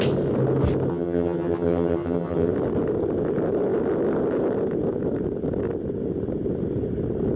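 Rallycross car running along a dirt course, its engine and road noise mixed with wind on the hood-mounted camera's microphone, steady throughout.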